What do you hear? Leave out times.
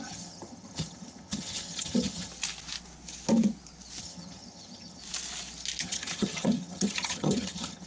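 Irregular knocks, taps and rustling of objects being handled.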